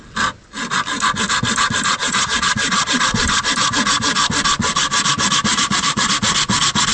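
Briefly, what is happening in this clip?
Abrasive rubbing made of many rapid strokes, like sanding or rasping.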